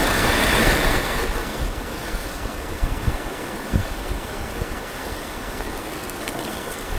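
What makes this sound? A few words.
fishing reel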